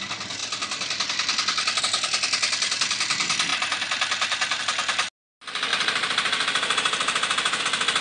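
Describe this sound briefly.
Motocultor (two-wheel walking tractor) engine running steadily while pulling a loaded trailer, a fast even chugging.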